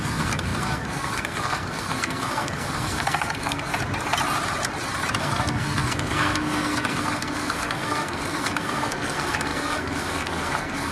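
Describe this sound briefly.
Flatbed inkjet food printer running, its printhead carriage shuttling back and forth with a steady, evenly repeating mechanical whir.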